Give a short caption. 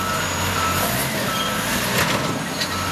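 Taylor TXLC975 loaded-container handler's diesel engine running steadily under way.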